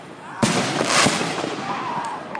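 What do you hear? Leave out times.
Consumer firework mortar shell bursting overhead.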